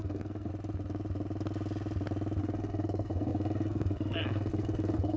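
Lifan 163FML 200cc single-cylinder four-stroke minibike engine idling steadily with an even, fast firing beat. It keeps running while the switch that should shut it off is flipped: the switch won't kill it.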